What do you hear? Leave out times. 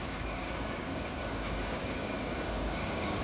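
Three Union Pacific diesel locomotives running light, with no cars behind them, approach and pass. Their engine rumble and wheel noise grow steadily louder through the first two-thirds.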